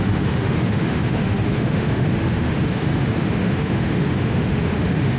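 Waterfall pouring into its plunge pool: a steady rushing of water that doesn't change.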